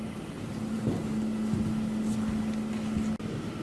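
A steady low hum over a rumbling background noise, with a few soft low thumps. The hum cuts off abruptly near the end.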